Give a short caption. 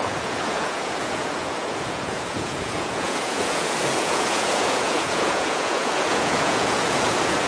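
Sea waves washing in.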